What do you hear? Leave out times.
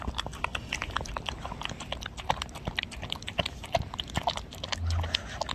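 Dog eating chicken porridge from a bowl: quick, irregular wet lapping and chewing clicks.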